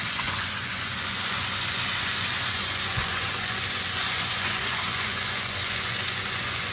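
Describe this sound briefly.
Sliced gourd sizzling as it fries in a stainless steel pan, stirred with a metal spoon.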